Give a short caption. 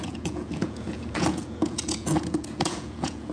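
Irregular sharp clicks and scraping of a plastic dinosaur action figure's leg joints as the rear legs are moved by hand, over a steady low hum.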